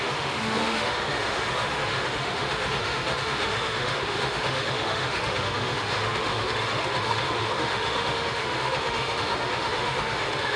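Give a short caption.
Turbocharged diesel engine of a Farmall limited pro stock pulling tractor running at full throttle under load with a high turbo whistle, growing louder.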